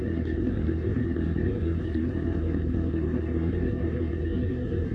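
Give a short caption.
Motorcycle engine running under way, heard from the bike itself.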